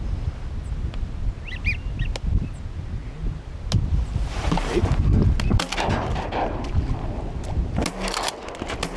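Shotgun blasts during a duck hunt: a strong shot about five and a half seconds in, then several more in quick succession near the end, as the hunters fire at passing ducks. A few short, high whistled calls come before them.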